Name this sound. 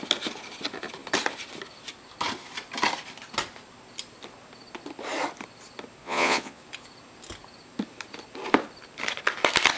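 plastic wrap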